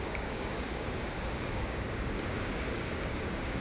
得子口溪, 縣頭城鎮大坑里 - Sound of the waves
Streams to the sea, Sound of the waves
Sony PCM D50+ Soundman OKM II
Yilan County, Taiwan, 26 July 2014, ~17:00